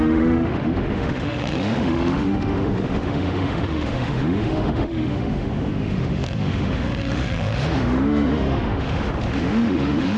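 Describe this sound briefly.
Motocross dirt bike engine heard onboard, revving up and falling off again and again as the rider accelerates, shifts and backs off for corners.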